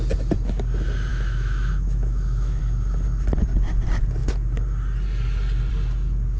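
A clear plastic coffee-maker water reservoir being handled at a kitchen sink, knocking a few times, loudest just under three and a half seconds in, over a steady low hum.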